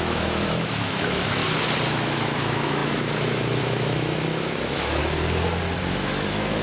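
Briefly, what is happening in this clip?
A small boat's motor running steadily.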